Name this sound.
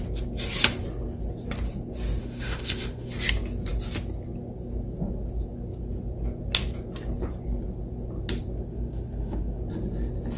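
rifle parts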